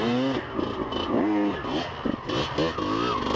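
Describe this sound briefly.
Dirt bike engine revving up and down over and over as it is ridden slowly over steep, rough forest ground, with frequent short knocks and clatter from the bike.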